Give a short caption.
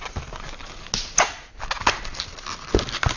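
Inflated latex twisting balloons being handled: a brown 260 balloon being wrapped and knotted around a yellow balloon disc, giving scattered short rubbing and tapping noises as the balloons rub against each other and the table.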